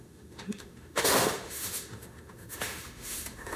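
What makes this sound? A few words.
rustle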